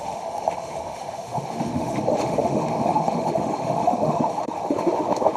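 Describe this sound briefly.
Scuba diving underwater: regulator breathing.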